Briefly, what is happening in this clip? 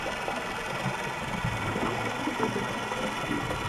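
Underwater.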